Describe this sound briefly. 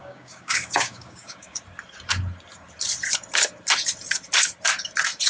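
Hand-shuffling of a worn tarot deck, a quick, irregular run of card clicks and riffling.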